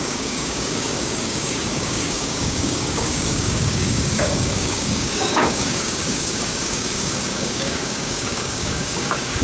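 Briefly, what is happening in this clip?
Steam hissing loudly from the cylinders of two slowly passing steam locomotives, including DB class 01 Pacific 01 066, with a few faint knocks from the running gear.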